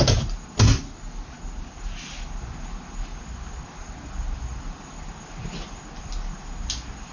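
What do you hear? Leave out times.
Casino chips clicking as they are handled and set down on a felt craps table: scattered sharp clacks in small clusters with quiet stretches between. A faint steady high-pitched whine runs underneath.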